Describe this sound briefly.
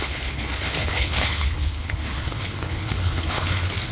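Plastic courier mailer crinkling and rustling as it is handled and torn open at a corner, with many sharp crackles scattered through it.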